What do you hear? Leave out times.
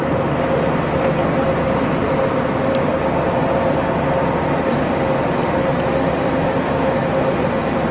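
A bus's engine and road noise heard from inside the moving bus: a steady drone with a few held tones, unchanging throughout.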